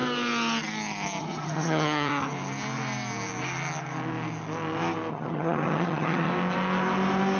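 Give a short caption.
Rallycross cars racing, several engine notes overlapping as they rev hard, each climbing and dropping in pitch again and again through gear changes.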